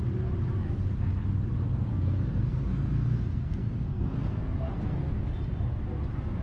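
Steady low rumble of street traffic, with faint background chatter of voices.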